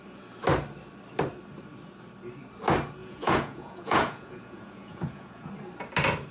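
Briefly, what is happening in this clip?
Knife chopping potatoes on a wooden cutting board: about seven sharp, irregular knocks.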